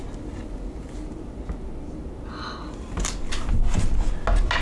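Handling noise from a hardcover picture book: quiet room tone, then from about three seconds in rustling with several light clicks and low knocks as the book is moved.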